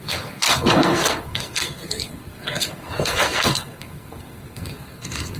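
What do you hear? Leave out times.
Scattered small clicks and plastic rustles from a piping bag of spackle being squeezed and handled.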